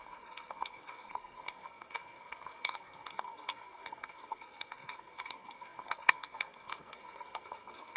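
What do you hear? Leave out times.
Underwater ambience: a steady crackle of many small irregular clicks and pops.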